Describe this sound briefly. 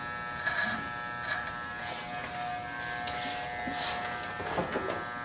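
Corded electric hair clippers running with a steady buzz.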